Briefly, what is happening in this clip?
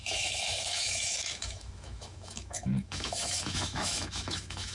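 Steel tape measure drawn out across a large paper plan sheet.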